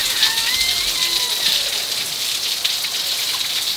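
Heavy thunderstorm rain pouring steadily, an even hiss.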